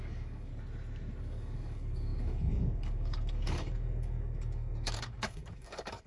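Jeep engine running at low speed on a rough dirt trail, heard from inside the cab. The rumble grows a little louder about halfway through and eases off near the end, with a few sharp knocks in the second half.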